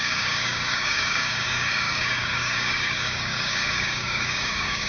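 Pressure washer turbo (rotating) nozzle blasting a jet of water onto wet monoblock paving: a steady hiss of spray, with a low steady hum underneath.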